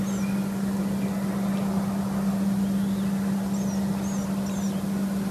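An engine running at a steady speed, a constant low hum, with a few faint high bird chirps.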